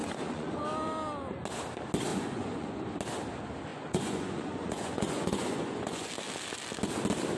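Fireworks going off nonstop: sharp bangs every second or so over dense crackling from aerial shells bursting overhead.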